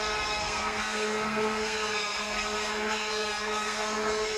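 A motor running steadily at one constant pitch, a droning hum with a higher whine above it.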